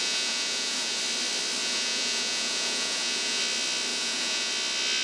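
Steady buzzing, hissing electric arc sound, like a welding arc, that cuts in suddenly and holds at an even level.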